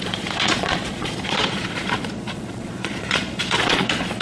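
A folded paper sheet being unfolded and handled: short crisp rustles and crackles, a couple in the first half and a quicker cluster near the end.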